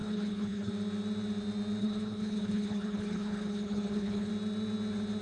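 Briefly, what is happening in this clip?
FPV quadcopter's electric motors and propellers whining steadily, recorded by the camera mounted on the craft, the pitch wavering slightly with throttle.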